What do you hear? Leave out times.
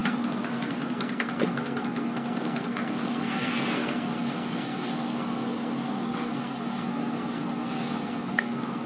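A steady machine hum runs throughout. Over it come faint rustles and a few short, faint squeaks from Cavalier King Charles spaniel puppies playing in shredded-paper bedding.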